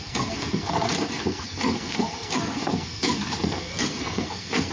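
Irregular knocks and clanks of metal being handled on a wrecked car, several a second, with no steady rhythm.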